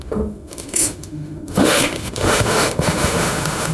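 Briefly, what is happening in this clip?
Cardboard shipping box handled and opened by hand: scattered clicks and knocks as it is turned over.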